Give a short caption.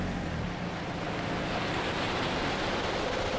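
Water splashing and spraying as a Toyota four-wheel drive ploughs through a shallow creek.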